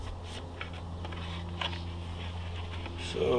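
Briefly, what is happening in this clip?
Crinkling and sharp clicks of a vinyl decal and its paper backing being handled and peeled, over a steady low hum.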